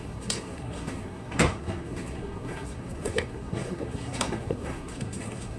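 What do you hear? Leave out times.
Scattered light clicks and knocks of bread slices being laid onto the plates of an electric sandwich maker.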